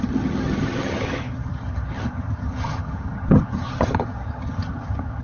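Handling noises around a foam-lined plastic toolbox: a soft rubbing rustle for the first second and a half, then a single sharp knock about three and a half seconds in, followed by a couple of fainter taps.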